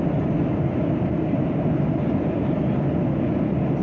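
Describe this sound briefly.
Jet airliner cabin noise in cruise: a steady, deep rushing roar of airflow and engines, heard from inside the cabin.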